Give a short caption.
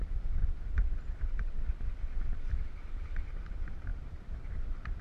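Riding a mountain bike: wind rumbling on the camera microphone over the rolling noise of tyres on a dirt and paved path, with scattered light clicks and rattles.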